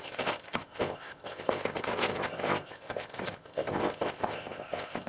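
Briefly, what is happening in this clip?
The plastic air intake duct and rubber hoses under a Ford F-250's hood being gripped, pulled and wiggled by hand.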